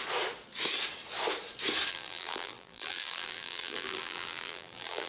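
Wooden spoon stirring dry basmati rice through hot oil in a clay pot: the grains rustle and scrape against the pot in repeated strokes, about one or two a second. The rice is being toasted until golden.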